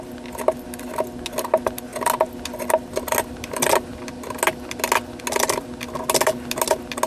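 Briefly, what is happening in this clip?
Socketed 4164 DRAM chips being pulled out of their sockets with a plastic IC extractor tool.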